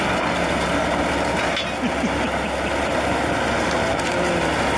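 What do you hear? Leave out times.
Caterpillar D8 crawler dozer running under load as it tracks along dragging a crushed pickup truck caught on its rear ripper. Clanking tracks and scraping sheet metal, with a wavering high squeal and scattered sharp knocks.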